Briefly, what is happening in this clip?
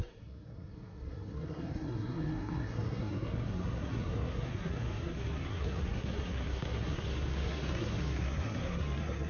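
Diesel engines of farm tractors running as they drive past in a column, a steady low rumble.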